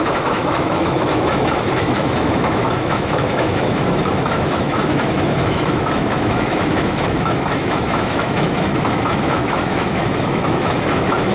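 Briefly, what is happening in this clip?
Steam-hauled passenger train approaching and passing close.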